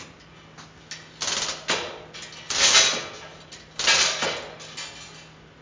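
Metal parts clattering three times, each a short jangling rattle of about half a second, roughly a second and a half apart, as steel parts of a locomotive truck are handled. A faint steady hum runs underneath.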